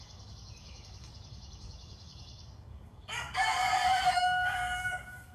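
A rooster crows once, about three seconds in. The call lasts about two seconds and ends on a long held note.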